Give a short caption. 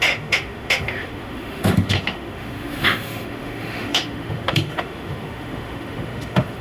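Irregular small clicks and knocks of a screwdriver and hands fitting a small power-supply board into a metal mixer chassis, over a faint low hum.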